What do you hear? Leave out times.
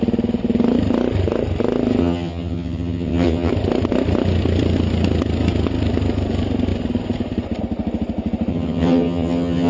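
Dirt bike engine running under way, its revs rising and falling repeatedly while riding a rough trail, with frequent knocks and rattles from the bike over rocky ground.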